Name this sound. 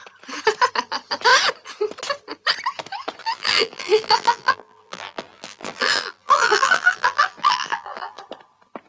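laughter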